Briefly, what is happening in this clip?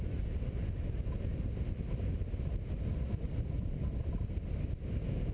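Wind rushing over the microphone of a camera mounted on a hang glider in flight: a steady low rumble of airflow that does not let up.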